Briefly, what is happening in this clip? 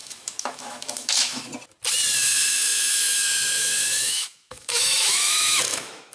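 Cordless drill driving screws into maple boards.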